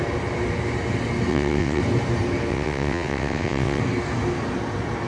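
West Midlands Railway Class 323 electric multiple unit running past along the platform: a steady rumble of wheels on rail with a thin humming tone that comes and goes, easing slightly near the end.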